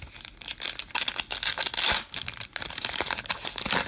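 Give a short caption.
A trading-card pack's wrapper being torn open and crinkled.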